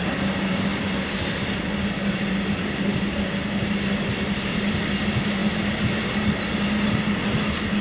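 Freight train's car-carrier wagons loaded with vans rolling past at speed: a steady rumble and rattle of wheels on rails, with a steady low hum under it.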